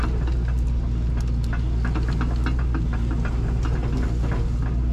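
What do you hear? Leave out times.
Excavator engine and hydraulics running steadily under load, heard from inside the cab.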